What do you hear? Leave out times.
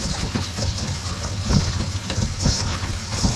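Wet rubbing and squishing of small fish being scrubbed by hand with salt in a stainless steel bowl, with irregular soft clicks and scrapes as the fish shift against the metal. The fish are being salted for drying.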